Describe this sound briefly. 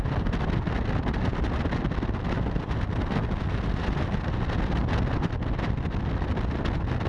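Steady wind rush over a microphone on a camera mounted on the roof of a fast-moving car, with vehicle noise underneath, heaviest in the low end and unbroken throughout.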